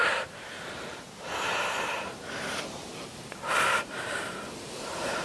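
A woman breathing hard from exertion, about four audible breaths: sharp ones at the start and about three and a half seconds in, with softer, longer breaths between.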